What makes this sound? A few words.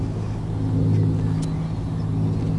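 engine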